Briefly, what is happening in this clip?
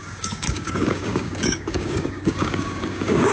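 Gear being handled on a nylon backpack.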